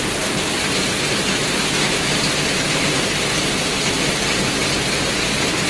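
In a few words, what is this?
rain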